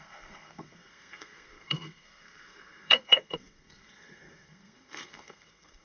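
A few sharp knocks and clicks over a faint steady background, the loudest two in quick succession about halfway through.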